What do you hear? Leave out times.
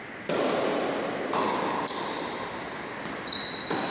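Tennis rally on an indoor hard court.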